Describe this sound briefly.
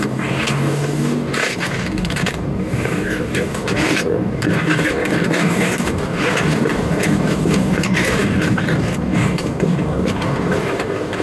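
Close-up eating sounds: chewing tough, overcooked chicken fajita taco and handling its foil wrapper, heard as irregular soft clicks and crackles over a steady low hum inside a car cabin.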